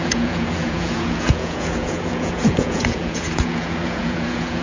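A steady low hum from machinery in the room, with a few soft knocks: one about one and a half seconds in, then a quick pair and two more between about two and a half and three and a half seconds in.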